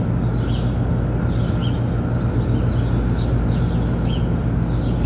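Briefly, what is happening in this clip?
Small birds chirping over and over in short high notes above a steady low hum, with faint horse hoofbeats on sand footing.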